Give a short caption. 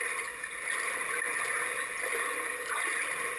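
Pool water lapping and sloshing at the surface, with small irregular splashes and clicks from kayaks rocking nearby, heard through a half-submerged camera housing.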